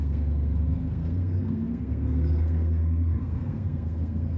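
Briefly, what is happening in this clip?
Bus diesel engine and drivetrain running on the move, heard from on board as a loud low drone that rises and falls several times with changes in speed and gear.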